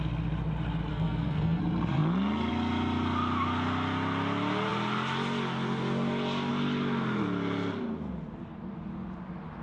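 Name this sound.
car engine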